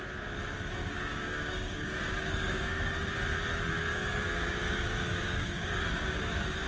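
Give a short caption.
Yamaha MT-15's 155 cc single-cylinder engine running under way.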